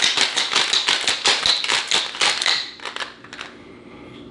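Ice rattling and knocking inside a stainless steel cobbler cocktail shaker shaken rapidly back and forth, about six knocks a second. It stops just under three seconds in, with a few fainter knocks after.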